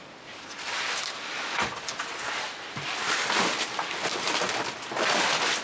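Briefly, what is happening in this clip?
Used shoes being handled and set down on a pile: irregular rustling and scuffing of soles and straps.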